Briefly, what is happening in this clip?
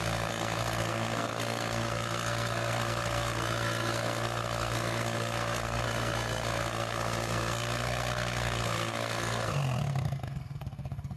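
Yamaha Raptor quad's engine held at steady revs while its rear tyres spin in place in sand in a stationary burnout.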